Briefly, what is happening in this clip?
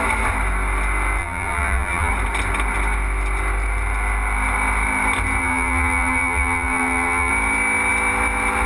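Fiat Panda rally car engine heard from inside the cabin, revving hard and dropping back again and again as the car is driven flat out through gear changes and corners.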